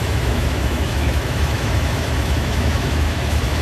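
A passenger train's coaches rolling past on the track, a steady low rumble.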